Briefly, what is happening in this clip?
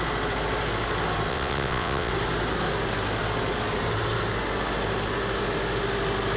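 Farm tractor's diesel engine running steadily at a constant pace as the tractor is driven through shallow floodwater and mud.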